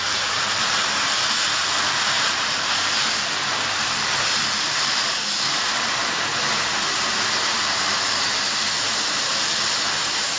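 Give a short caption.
Oxy-fuel cutting torch hissing steadily as its flame and oxygen jet cut through steel plate.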